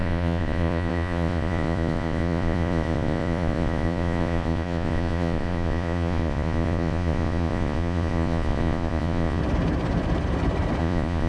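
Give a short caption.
British Rail Class 08 shunter's English Electric six-cylinder diesel engine idling steadily at a standstill: a dense, even low rumble with a thin high whine held above it.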